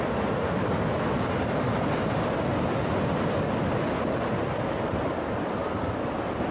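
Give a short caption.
Flash-flood surge of muddy water laden with sticks and debris rushing down a river channel.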